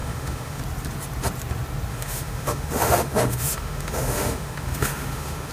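Pen writing on paper: faint, short scratching strokes as a number and its units are written out and a box is drawn around them.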